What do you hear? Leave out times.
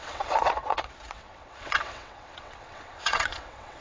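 Utensil knocks and short scrapes against a metal mess tin as chopped garlic and onion are put in, in a few separate clatters.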